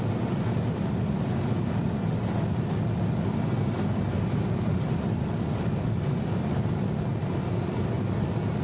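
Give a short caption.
Steady rush of air around a glider in flight, heard as a loud, even, low rumble of wind noise on the microphone.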